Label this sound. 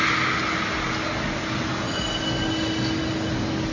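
machine hum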